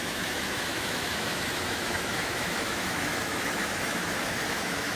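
Spring water pouring down a small rocky cascade and splashing at its foot: a steady rushing hiss.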